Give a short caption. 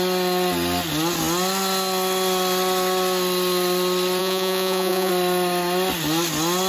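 Sawmill saw cutting timber.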